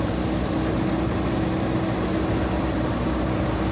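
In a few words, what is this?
backhoe loader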